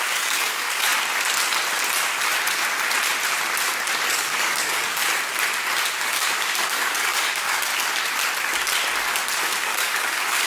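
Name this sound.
applause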